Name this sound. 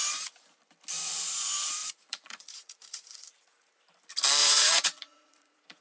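power drill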